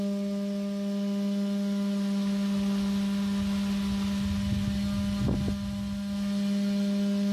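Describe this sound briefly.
Small DC motor spinning a toy fan, running with a loud, steady hum. The fan is blowing the chaff out of wheat poured in front of it.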